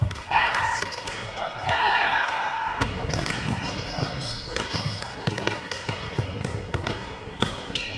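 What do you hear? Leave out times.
Ball hockey in a gymnasium: hockey sticks and the ball knocking sharply against each other and the hardwood floor, over and over at an uneven rhythm. Players' shouts and calls come in between.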